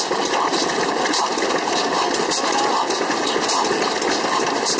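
Old kerosene stationary engine running, a firing beat about every three quarters of a second over a light mechanical clatter from its valve gear and spinning flywheels.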